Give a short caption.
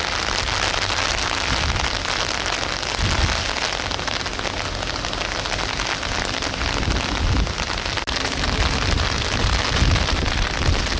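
Steady rain falling, a dense even hiss, with irregular low rumbles of wind buffeting the microphone.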